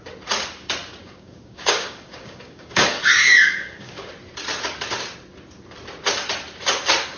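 Nerf blasters firing and foam darts hitting, heard as about a dozen sharp, irregularly spaced clicks and knocks, with one short high squeal about three seconds in.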